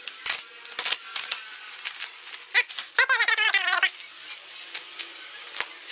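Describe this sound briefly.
Plastic parcel wrapping being slit with a knife and pulled off a cardboard box: irregular crinkling, rustling and sharp crackles.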